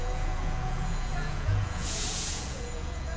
Saundatti, Near Khadi Kendra, Muezzin / bells / insect
India, Karnataka, Saundatti, Muezzin, bells, insect
Karnataka, India, 19 February 2011